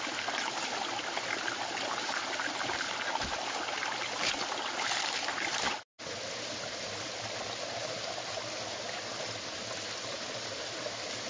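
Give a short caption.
Steady running water, flowing or trickling.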